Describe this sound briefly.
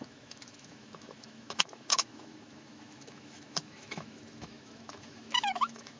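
Knife slicing eggplant on a chopping board.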